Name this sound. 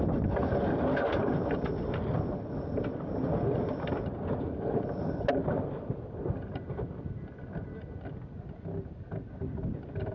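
sailboat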